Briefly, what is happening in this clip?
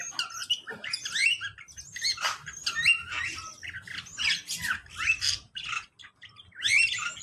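A mixed flock of caged aviary birds, among them Java sparrows, cockatiels and a myna, chirping and squawking all at once.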